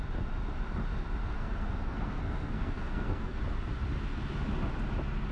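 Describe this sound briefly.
Steady road and engine noise heard from inside a moving car's cabin: a constant low rumble with a hiss of tyres and wind over it.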